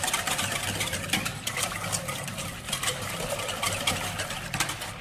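Wire whisk beating a thin liquid sauce in a stainless steel mixing bowl: quick, continuous metallic clinks and swishing. A steady low machine hum runs underneath.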